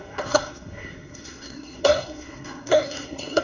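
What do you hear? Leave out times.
Metal spoon scraping and tapping against a stainless steel bowl while diced dragon fruit is pushed out of it, giving a string of sharp clinks, each with a short ring.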